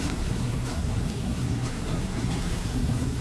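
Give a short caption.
Steady low room rumble with a few faint knocks and rustles while a table microphone is shifted into position for a speaker; there is no stick mic.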